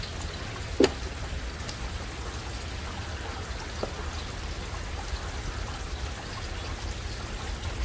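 Steady trickle and splash of water in a backyard aquaponics fish tank, with one sharp click about half a second in.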